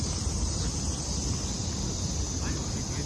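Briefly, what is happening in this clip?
Cicadas singing in a steady, high-pitched chorus over a low background rumble.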